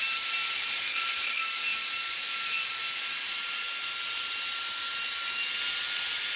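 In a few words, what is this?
router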